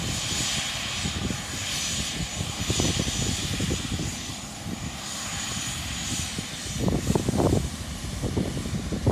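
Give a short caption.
Business jet taxiing on a runway, its turbofan engines running at low taxi power: a steady whine over a low rumble.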